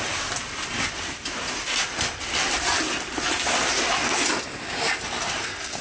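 Someone shuffling through a corrugated steel pipe: clothing rustling and scraping, with scattered light knocks. It dies down about five seconds in.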